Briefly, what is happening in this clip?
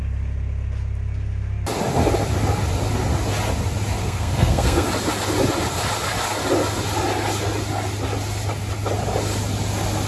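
Tractor engine idling with a steady low drone.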